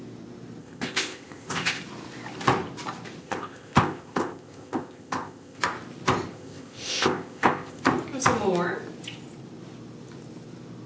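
Baby slapping his hands on a plastic high-chair tray: a run of sharp slaps, roughly two a second, that stops about nine seconds in. A short vocal sound comes near the end.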